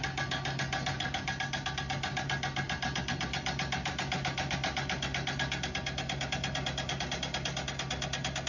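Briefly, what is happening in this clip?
An excavator-mounted hydraulic breaker hammers a big, very hard limestone rock in rapid, even blows, over the steady running of the John Deere 60G excavator's diesel engine.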